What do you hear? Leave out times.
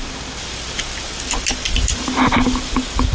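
Computer mouse buttons and keyboard keys clicking: scattered light clicks in small clusters as faces are selected and a modelling command is keyed in.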